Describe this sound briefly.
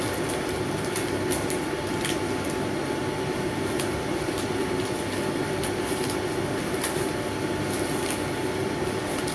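A steady mechanical hum at an even level, with faint scattered crinkles of gold joss paper being folded by hand.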